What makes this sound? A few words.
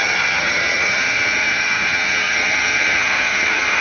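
model engine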